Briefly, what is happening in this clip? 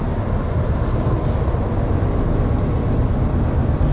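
Steady engine and tyre noise heard inside a large truck's cab as it drives on a rain-soaked road.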